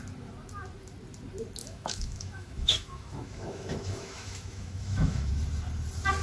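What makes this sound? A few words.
ladle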